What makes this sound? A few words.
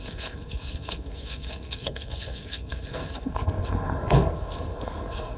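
hand tools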